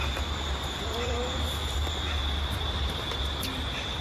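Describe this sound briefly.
Outdoor ambience: a steady high-pitched whine over a low rumble, with a faint distant voice and a few sharp clicks.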